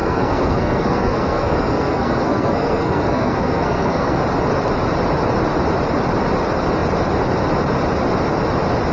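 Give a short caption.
River water pouring over a weir and churning in the white water below it: a steady, unbroken roar with most of its weight in the low and middle range.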